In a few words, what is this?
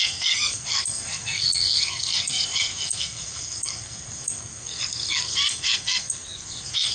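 bird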